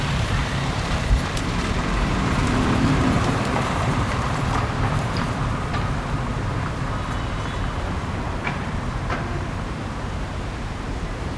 Sound effects > Human sounds and actions
MALLORCA TOWN 04
Recorded around a mixed-use neighbourhood of Palma in the early evening. 4 lanes of traffic including busses driving by, the banging of flower market being dismantled can be heard sometimes. People talking etc. Recorded with a Zoom H6, compressed slightly